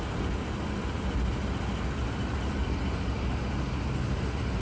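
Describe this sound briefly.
Parked sheriff's SUV running at idle: a steady low engine rumble with a hiss over it.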